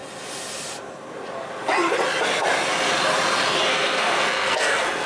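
Cutting torch's flame hissing, then starting a louder rushing burn about two seconds in, with two sharp pops near the end.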